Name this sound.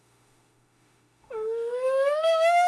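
child voice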